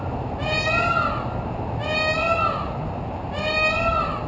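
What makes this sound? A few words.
peacock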